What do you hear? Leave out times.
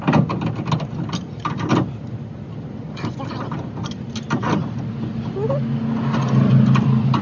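Metal clinks and clanks, short and irregular, as a pipe wrench and the loosened nut are worked off a trailer hitch ball.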